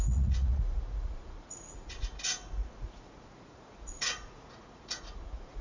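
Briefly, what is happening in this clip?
Scattered small metallic clicks and clinks as a stainless-steel tie-down eye is threaded down onto a bolt in an aluminium roof rack rail.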